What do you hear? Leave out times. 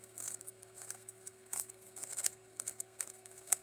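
A new GAN 356 M magnetic speedcube being turned by hand.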